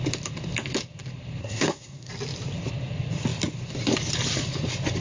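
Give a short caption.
Cardboard shipping box being handled and dragged across a counter: scattered irregular knocks and scrapes of cardboard.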